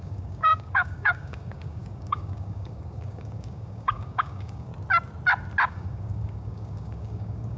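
Turkey yelping: loud, short notes in runs of two and three, with a single note between them.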